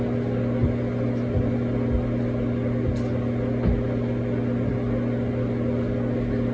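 A steady electrical hum from an appliance or mains, with a few faint soft knocks now and then.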